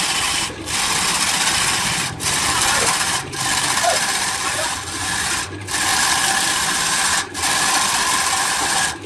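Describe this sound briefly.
Wood lathe running steadily while a gouge cuts into a spinning charred wood blank, a continuous motor hum mixed with scraping cutting noise as shavings come off.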